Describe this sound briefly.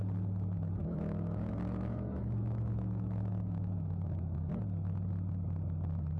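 Yamaha MT-07's 689 cc parallel-twin engine running under way, its note rising and dropping in steps several times through the ride.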